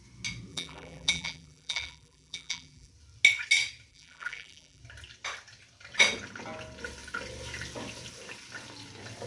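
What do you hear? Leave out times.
Crushed garlic going into hot oil in a steel pot.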